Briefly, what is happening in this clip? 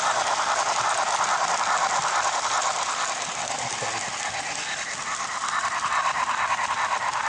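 HO-scale model steam locomotive running along the layout track.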